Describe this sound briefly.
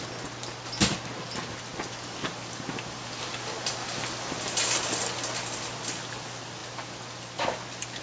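Raccoons eating sunflower seeds off a wooden deck: scattered crunching clicks and light knocks from shells and paws.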